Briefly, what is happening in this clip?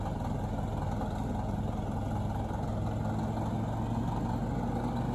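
Old crawler bulldozer's engine running steadily as the dozer drives forward on its tracks.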